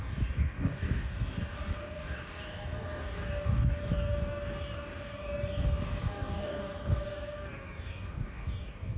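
Electric RC airplane's motor and propeller whining high overhead, a steady tone that steps up in pitch about half a second in and drops back near the end as the throttle changes. Short falling bird chirps repeat over it, with gusts of wind rumbling on the microphone.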